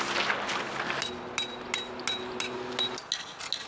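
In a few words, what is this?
taps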